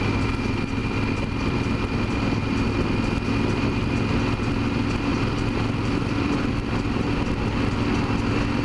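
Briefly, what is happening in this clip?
Yamaha Super Ténéré 1200 motorcycle's parallel-twin engine running at a steady cruise, with wind and road noise over the bike-mounted microphone.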